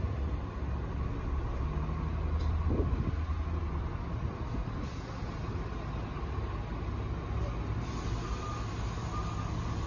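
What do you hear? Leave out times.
Diesel engine of a 2007 Orion VII transit bus running steadily, a low, even drone.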